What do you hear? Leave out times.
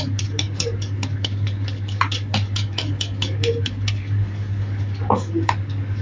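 Green plastic mesh sieve being tapped and shaken to sift flour into a mixing bowl: a rapid run of light ticks.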